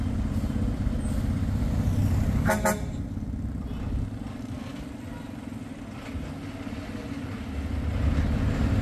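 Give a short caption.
Road traffic: motor vehicle engines running.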